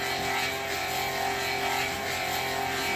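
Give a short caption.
Wooden-clog copy lathe running: a steady electric-motor hum under the rasp of the spinning cutter head cutting into the wood, with scattered ticks of flying chips. The cutter follows a model clog to carve out the same shape.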